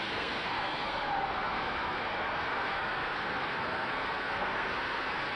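FPV drone's electric motors and propellers whirring in flight: a steady rushing noise with faint whining tones that shift up and down in pitch.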